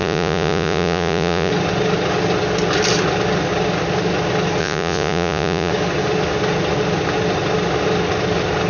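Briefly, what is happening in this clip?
Steady hum of a clean-room laminar-flow bench's blower fan.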